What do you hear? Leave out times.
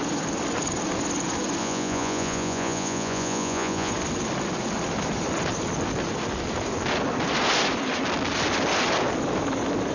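Chinese Navy helicopter hovering low overhead.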